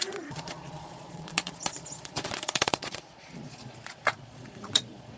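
Workshop handling noises: scattered knocks and clicks, with a quick run of rapid clicks about two seconds in, over a faint steady hum.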